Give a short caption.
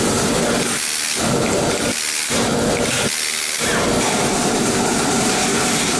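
Steady machinery noise of a factory floor.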